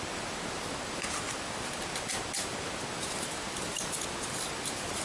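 A few short, sharp clicks and taps as a steel ball bearing and 3D-printed plastic parts of a spool holder are handled and fitted together by hand, the loudest a pair about two and a half seconds in, over faint room hiss.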